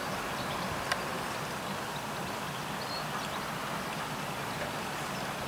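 Merlo TF35.7 telehandler's diesel engine running faintly and steadily while it lifts a pack of small hay bales, with one sharp click about a second in.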